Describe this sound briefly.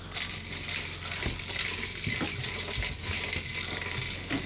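Ice-fishing rattle reel going off.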